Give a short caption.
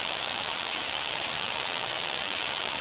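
Steady low hiss of the broadcast audio channel, with no other sound.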